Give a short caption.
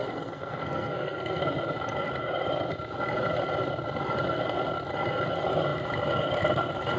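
Hand-turned stone quern grinding dried maize kernels into coarse grits: a continuous rough grating rumble of stone on stone and grain that swells and eases slightly as the upper stone is turned.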